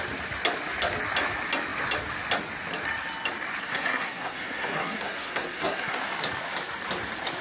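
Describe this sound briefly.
Persian wheel (rehat) water lift turning.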